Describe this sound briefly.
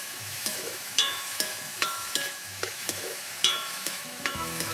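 Sliced mushrooms sizzling in hot oil in a metal kadai.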